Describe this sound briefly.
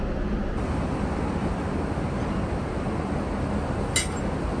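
Steady airliner cabin noise of a Boeing 777-300ER in flight, a constant rumble and hiss.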